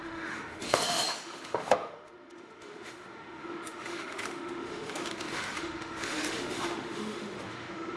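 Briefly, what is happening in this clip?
Parchment paper crinkling and a metal loaf pan knocking.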